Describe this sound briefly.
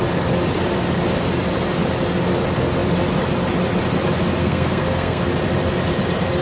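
105X rice combine harvester's diesel engine and machinery running steadily under load, a loud even drone with no change in speed.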